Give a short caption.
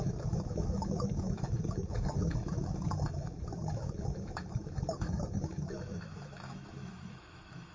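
Underwater ambient noise: a low, rough rumble with crackle.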